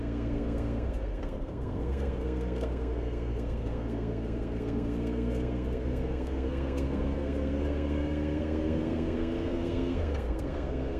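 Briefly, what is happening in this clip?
Triumph Tiger Explorer 1200's three-cylinder engine running on the road.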